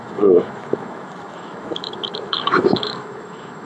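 A mostly quiet pause broken by a brief murmured vocal sound about half a second in, a couple of light clicks, and a run of faint high chirps a little after two seconds.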